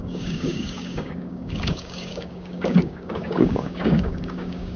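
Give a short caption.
Water slapping against the hull of a small boat, with wind on the microphone and scattered knocks and clicks from rod and gear being handled.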